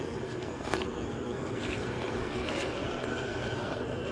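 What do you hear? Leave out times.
Scale RC crawler truck driving over dry leaf litter and twigs: a faint electric-motor whine that rises and falls with the throttle, over the crackle of leaves under the tyres, with a few sharp snaps.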